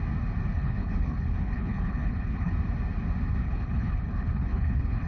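Steady low rumble and hum of a car heard from inside its cabin, with the engine running.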